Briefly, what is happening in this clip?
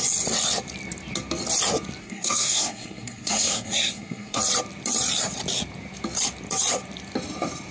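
A spatula stirring and scraping mutton liver pieces with fried onions and spices in a kadai, over the steady sizzle of frying.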